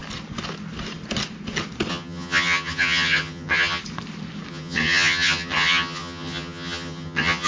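Wire whisk stirring flour into wet carrot cake batter in a mixing bowl: the wires click and scrape against the bowl, with longer swishing strokes about two and a half and four and a half seconds in.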